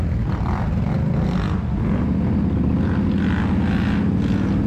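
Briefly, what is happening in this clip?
ATV engine running under load throughout, revving up and easing off several times so its pitch rises and falls.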